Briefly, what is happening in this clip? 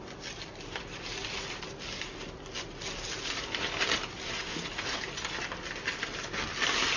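Brown honeycomb kraft packing paper rustling and crinkling as a mug is wrapped in it by hand, with a couple of soft knocks.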